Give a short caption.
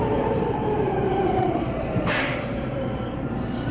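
Marine Liner electric train's motors whining down in pitch as the train slows, over a steady running rumble. A few sharp knocks and clunks follow.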